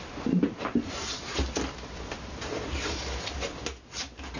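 Hands handling a small carbon-fibre frame and its blue tape on a wooden workbench: scattered rustles and scrapes with a few light knocks.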